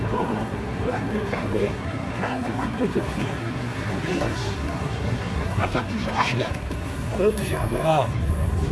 Prinzenallee, Soldiner Kiez, Wedding, Berlin, Deutschland - Prinzenallee, Berlin - In front of OKK
Prinzenallee, zwischen OKK und dem benachbarten Shop: Diskussion über notwendige Reparaturen an einer Leuchtreklame in Form einer Wasserpfeife.
Berlin, Germany, 10 November 2012